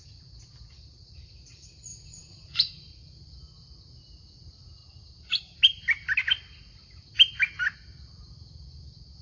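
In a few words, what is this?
songbird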